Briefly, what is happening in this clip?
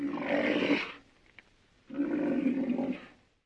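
Rhinoceros calls.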